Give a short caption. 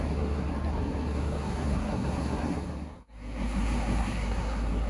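Car engine and road noise heard from inside the cabin while driving, a steady low hum.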